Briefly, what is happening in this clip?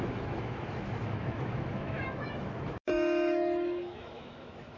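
Timber Twister roller coaster train rumbling along its steel track.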